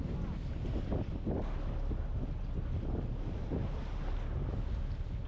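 Strong wind buffeting the microphone in a steady low rumble, over the wash of choppy sea against a boat's hull.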